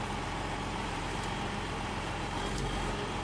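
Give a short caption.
Log truck's diesel engine running steadily while it drives the knuckleboom loader's hydraulics as the grapple handles white oak logs.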